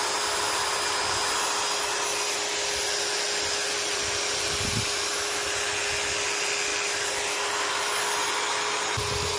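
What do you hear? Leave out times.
Electric drill running at a steady speed with an even motor whine, spinning a thin fishing-rod blank held in its chuck while a hand sands the blank, adding a steady rubbing hiss.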